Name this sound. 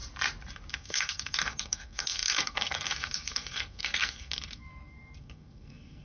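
plastic film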